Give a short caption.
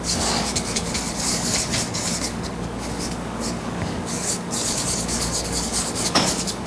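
Marker pen writing a line of words on flip-chart paper: a run of short, irregular scratchy strokes.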